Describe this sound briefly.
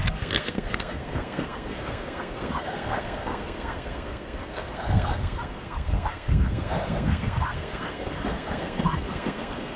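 An English springer spaniel puppy panting as it pulls hard on a bungee lead, over a steady rustle of footsteps swishing through long grass with small clicks and low thumps.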